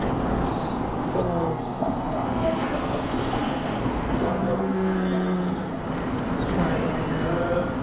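Loud, steady background hubbub with people's voices, and a short sharp click about half a second in.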